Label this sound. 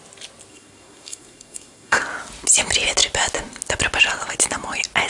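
whisper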